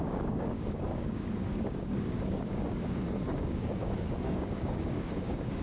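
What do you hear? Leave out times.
Steady, loud mechanical rumble of a railway locomotive running while standing at a station platform, heaviest in the low range, without any clear rhythm.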